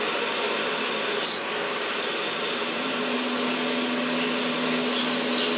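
A steady hiss, with one short, sharp, high-pitched click-beep about one and a half seconds in. The click-beep is a smartphone camera app's sound as the screen is tapped.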